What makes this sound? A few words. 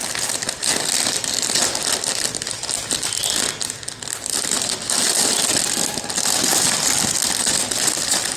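plastic bag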